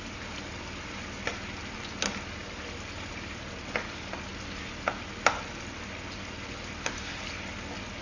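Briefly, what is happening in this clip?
Pork asado cooking in its sauce in a nonstick frying pan while a plastic spoon stirs it, with irregular sharp clicks as the spoon knocks against the pan. A steady low hum runs underneath.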